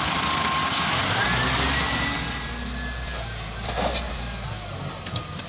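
Diesel engine of an XCMG LW300KN wheel loader running as it loads soil into a tractor trailer, with a thin whine gliding up and down in pitch and a few short knocks near the end.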